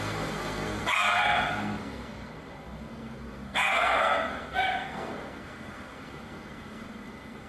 Inside the apartment, staircase, Dog barking, Traffic sound
Zoom H2n MS+XY